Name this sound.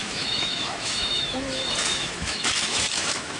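falling fruit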